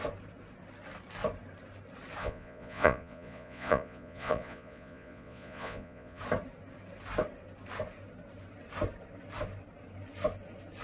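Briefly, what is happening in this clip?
Kitchen knife chopping lettuce leaves on a wooden cutting board.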